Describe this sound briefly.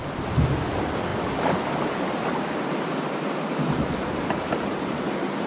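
Steady rush of a fast-flowing, shallow stream around a canoe being paddled through the current.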